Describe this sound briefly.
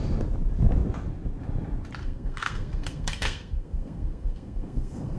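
Plastic clicks and taps from handling a clear acrylic stamping platform and its hinged lid as a stamp is pressed and lifted, with a few brief paper rustles.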